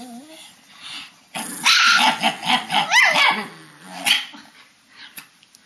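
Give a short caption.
Papillon "talking".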